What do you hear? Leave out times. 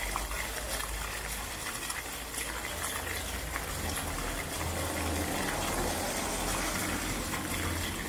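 Floor fountain's water jets splashing steadily down onto wet paving stones.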